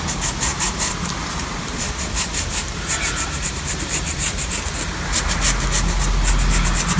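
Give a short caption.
Pencil lead scratching faintly on lined paper in runs of short, quick strokes.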